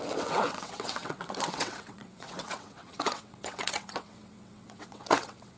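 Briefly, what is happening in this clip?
A zip on a fabric pencil case being pulled.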